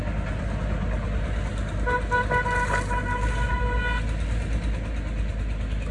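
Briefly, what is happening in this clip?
Doosan mini excavator's diesel engine running steadily under digging load, with a few knocks and scrapes as the bucket works into stony soil.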